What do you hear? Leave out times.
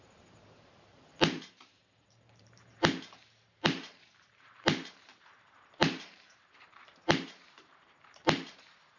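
.22-calibre rifle firing about nineteen shots, one at a time.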